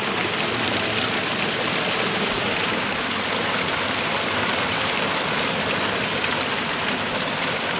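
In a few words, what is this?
noise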